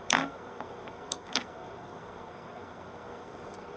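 Two short, sharp clicks about a quarter second apart, a little over a second in, from small objects being handled on a table, over a steady low hiss of room tone.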